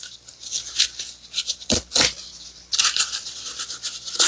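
Scratchy rustling and scraping of a cut-open oil filter's pleated paper media being handled, with sharp clicks: two close together about two seconds in and one near the end.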